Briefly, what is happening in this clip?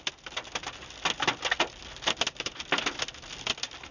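Hail pelting a car's roof and windshield, heard from inside the car: a dense, continuous clatter of small hits.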